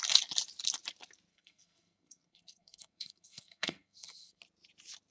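Foil trading-card pack wrapper crinkling as it is pulled off the cards, loudest in the first second. Then faint rustles and light clicks as the cards are handled.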